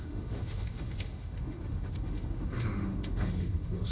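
Low, steady engine and road rumble of a car heard from inside the cabin while driving slowly, with a brief voice about three seconds in.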